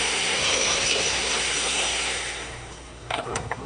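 Electric chop saw running as it cuts through a wooden board, its motor winding down about two and a half seconds in. A few sharp knocks follow near the end.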